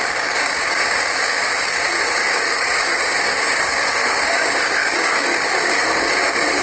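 FM static: a steady hiss from the TEF6686 receiver's speaker as the distant station's sporadic-E signal fades into the noise.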